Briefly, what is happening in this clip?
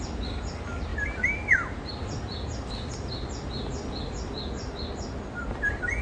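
Wild birds singing in a leafy forest.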